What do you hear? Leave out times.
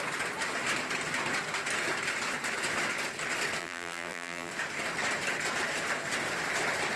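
Hail mixed with rain falling steadily, a dense pattering of many small impacts on roofs and wet concrete.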